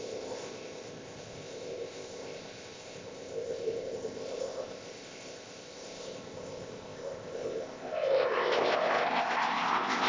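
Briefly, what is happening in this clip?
Sukhoi Su-30MKM's twin jet engines: steady, moderately loud jet noise.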